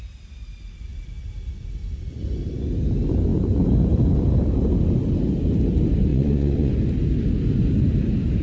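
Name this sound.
music intro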